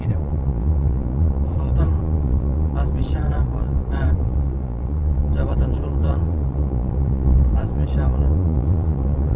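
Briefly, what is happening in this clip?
Steady road and tyre rumble inside the cabin of a moving car, with quiet talking now and then.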